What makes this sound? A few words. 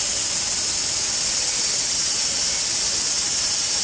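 insects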